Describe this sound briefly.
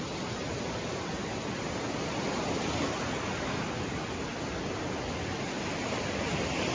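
Small ocean waves breaking and washing up a sandy beach.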